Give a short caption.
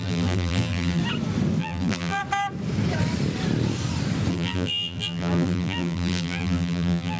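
A column of motorcycles riding past one after another, engines running and revving.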